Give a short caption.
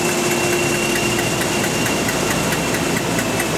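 Diesel locomotive engine idling steadily while the locomotive stands still, with a constant low hum.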